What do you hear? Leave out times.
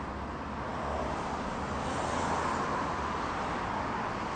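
Steady road traffic.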